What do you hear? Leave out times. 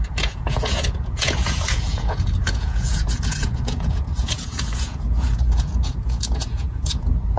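Sheet of origami paper being folded by hand: irregular crinkling and rustling, with short sharp scrapes and clicks as the creases are pressed flat on a cutting mat.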